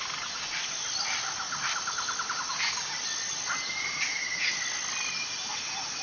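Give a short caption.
Birds calling over a steady, high, pulsing insect chorus. The calls are sliding whistled notes and a few rattling trills.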